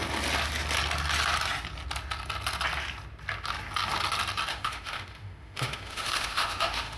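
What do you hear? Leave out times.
Hard plastic toy tractor pushed by hand across a rough concrete floor: its plastic wheels roll and scrape in a dense, rattling clatter that stops briefly a few times.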